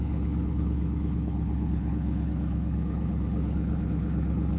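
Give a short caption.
Twin-turbo 5.0 Coyote V8 of an S550 Mustang idling steadily and evenly on its stock idle tune, with the ghost-cam lope switched off.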